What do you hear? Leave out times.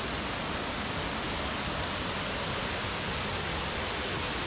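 Small waterfall spilling over a stone ledge into a rocky stream.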